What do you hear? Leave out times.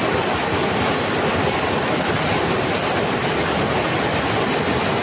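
Shallow, fast river rapids rushing over stones, a loud, steady, even roar of white water.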